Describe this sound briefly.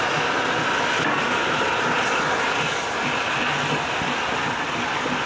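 Steam locomotive No. 40 and its train rolling over the grade crossing, steam hissing and wheels clacking over the crossing rails.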